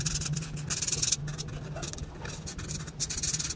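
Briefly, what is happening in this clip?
Felt-tip marker tip rubbing and scratching across paper in repeated colouring strokes of uneven length.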